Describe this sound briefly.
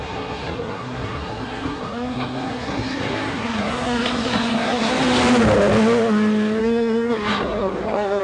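Rally car engine revving hard on a gravel stage.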